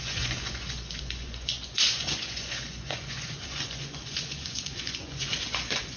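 Bubble wrap and plastic packaging being handled and pulled at: faint scattered crinkles and small clicks, with one sharp click about one and a half seconds in.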